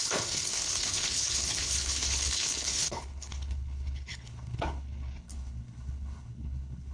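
Wooden spatula stirring and scraping a pan of fried onion, dried chilli and grated coconut, over a steady sizzling hiss that cuts off suddenly about two and a half seconds in. After that only a low hum and a few scrapes of the spatula remain.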